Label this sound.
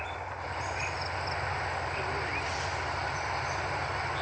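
diesel locomotive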